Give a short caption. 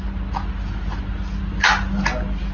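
Kitchen utensils and dishes clinking and knocking: a few sharp strikes.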